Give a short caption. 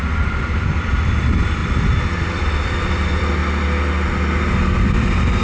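Diesel multiple unit's underfloor engines running, a steady low drone heard across the station.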